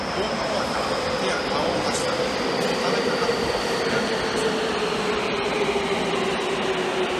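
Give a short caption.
Subway train braking into the station.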